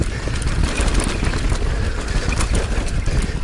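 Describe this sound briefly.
Mountain bike riding fast down a rough trail: wind buffeting the helmet- or body-mounted camera's microphone as a heavy rumble, with tyres on dirt and rock and frequent sharp, irregular clicks and rattles from the bike over bumps.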